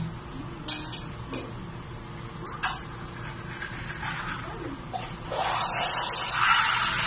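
Café espresso machine running as it pours two shots into cups: a steady hum with a few sharp clicks, then a loud hiss that builds up from about five and a half seconds in.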